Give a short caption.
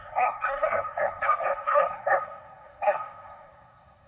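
Beagles baying while trailing a rabbit's scent.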